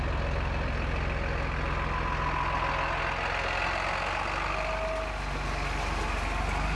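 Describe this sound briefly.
John Deere 8200T tracked tractor's six-cylinder in-line diesel engine running steadily while working through deep mud, with a faint steady whine above the engine note.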